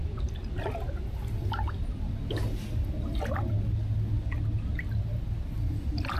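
Wooden single-blade paddle dipping and pulling through calm water, with drips and small splashes roughly once a second; the largest splash comes near the end.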